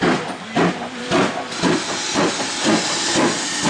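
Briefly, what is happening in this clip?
GWR steam tank locomotive working a passenger train past.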